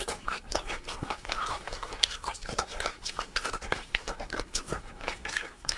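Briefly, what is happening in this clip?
Close-miked eating sounds of raw marinated shrimp: wet biting, sucking and chewing with sharp clicks.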